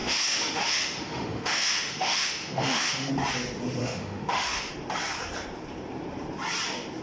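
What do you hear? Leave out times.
Freshly hung wallpaper being rubbed and smoothed flat against the wall by hand.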